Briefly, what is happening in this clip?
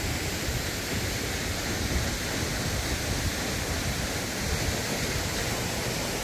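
Steady rush of a three-tier waterfall about 20 m high, water pouring over a cliff into the pool below.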